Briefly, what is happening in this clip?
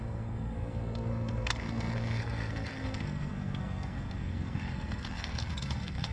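Low, steady engine drone of a motor vehicle, its pitch sliding down in places.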